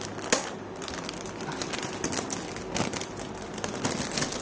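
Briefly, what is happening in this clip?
Clear plastic protective bag crinkling softly as a laptop is slid out of it.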